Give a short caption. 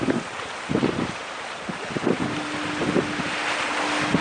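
Wind buffeting the microphone in irregular gusts, over a steady wash of harbour water.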